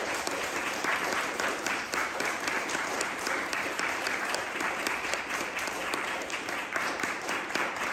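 Audience applauding steadily, a dense patter of many hands clapping in a small recital hall.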